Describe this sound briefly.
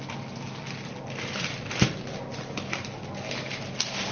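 Plastic mailer bag and its packing wrap rustling and crinkling as they are handled, with irregular sharp crackles and taps.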